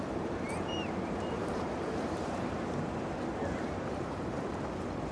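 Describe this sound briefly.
Steady low engine hum from the passing 730-ft lake freighter Kaministiqua, over a constant wash of moving water and some wind on the microphone.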